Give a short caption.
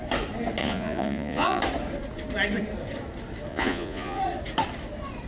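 Badminton rackets striking a shuttlecock in a rally.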